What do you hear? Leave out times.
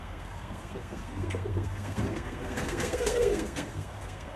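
Domestic pigeons cooing.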